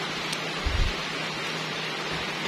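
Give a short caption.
Steady hiss with a low hum through most of it, and a few faint clicks and one dull knock of a long screwdriver working against the metal inside an opened scooter crankcase.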